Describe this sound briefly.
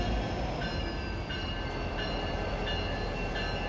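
Diesel locomotive and railcars moving on the rails, a steady low rumble with high, wavering steel-wheel squeal.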